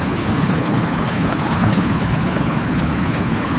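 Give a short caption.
Steady low rumble of urban traffic.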